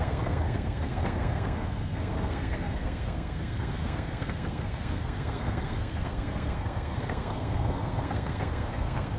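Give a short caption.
Fishing boat running fast across open water: a steady low engine drone under the rush of the wake and wind buffeting the microphone.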